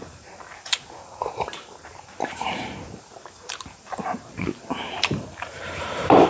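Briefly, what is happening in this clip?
Close-up eating sounds of chicken curry being eaten by hand: chewing, lip smacks and small crunches, with scattered clicks.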